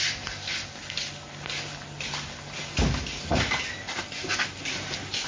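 Shuffling footsteps and rustling of several people walking close together, with two heavy thumps about three seconds in.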